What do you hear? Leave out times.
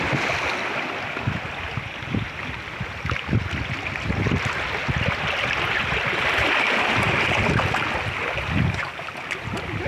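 Shallow stream water rushing and splashing over and between rocks, a steady noisy flow, with scattered low thumps throughout.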